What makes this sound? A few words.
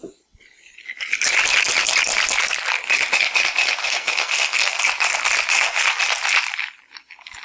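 cocktail shaker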